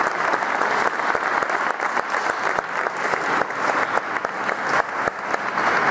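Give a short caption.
Audience applauding.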